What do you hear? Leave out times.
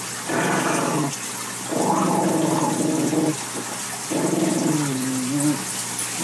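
Pug-type puppies play-growling, in four long growls, the last one the loudest.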